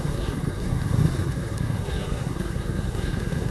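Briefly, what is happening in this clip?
Motorcycle engine running steadily at low road speed.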